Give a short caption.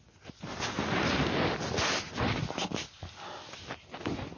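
Drinking from a plastic bottle of sparkling water close to the microphone: scattered clicks.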